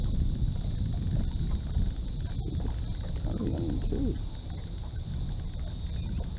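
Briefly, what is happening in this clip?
Insects droning steadily in a high-pitched chorus.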